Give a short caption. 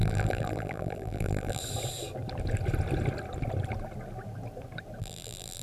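Scuba diver breathing through a regulator, heard through an underwater camera housing.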